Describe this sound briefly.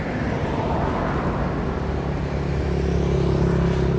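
Motor vehicles passing.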